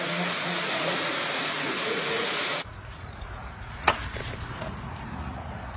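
Heavy rain pouring steadily, cutting off abruptly about two and a half seconds in. A quieter stretch with a low rumble follows, broken by one sharp knock a second or so later.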